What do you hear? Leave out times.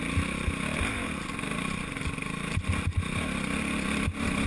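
Enduro motorcycle engine running under load on a rocky climb, its pitch rising and falling with the throttle.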